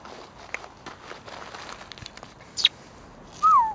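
Soft steps and scuffing on gravelly ground, with a few light clicks. Near the end comes a short whistle-like tone that falls in pitch, the loudest sound here.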